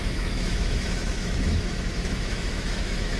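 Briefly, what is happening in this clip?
Heavy rain on a city street: a steady hiss of rain and tyres on wet pavement.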